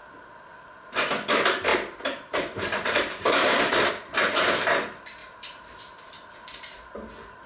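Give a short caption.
Cutlery and dishes clinking and clattering as they are handled.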